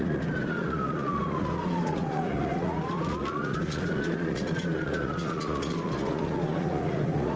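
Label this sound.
police siren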